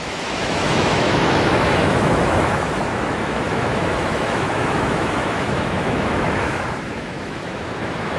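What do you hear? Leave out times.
Ocean surf washing in and ebbing back over a steady, deep brown-noise hum.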